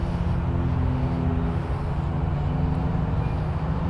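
Steady low hum of a running motor-vehicle engine, shifting slightly in pitch.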